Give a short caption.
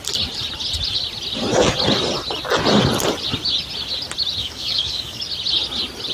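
Dry wormwood stems being handled, snapped and split with a knife: faint scattered crackles and rustles, a few louder clusters of snaps, over a steady faint high-pitched hiss.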